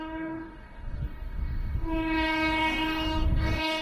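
Electric locomotive horn: a short blast, then about a second later a long steady blast, over a low rumble.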